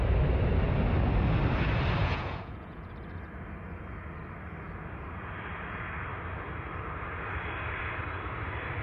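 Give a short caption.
Three airliner landings, cut one after another. A Boeing 767-400 rolls out after main-gear touchdown with a loud low rumble.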